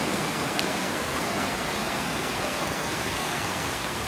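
Steady, even rushing noise of open-beach ambience: surf and wind.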